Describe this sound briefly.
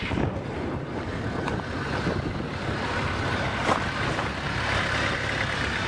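Vehicle driving over rough, frozen farm ground, heard from inside the cab: a steady rumble of tyre and body noise with a few sharp knocks.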